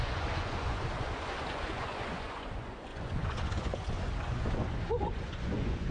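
Small ocean waves washing in and draining over rocks at the shoreline, with heavy wind buffeting on the microphone.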